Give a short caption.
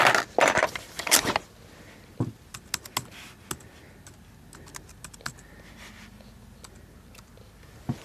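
Scattered metallic clicks, rattles and a few short louder clatters of guns and gear being handled.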